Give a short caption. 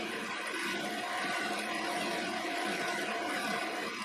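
Motor-driven cup wheel of a Quorn tool and cutter grinder running steadily with a hum, grinding the flutes of an end mill as the cutter is worked against the wheel.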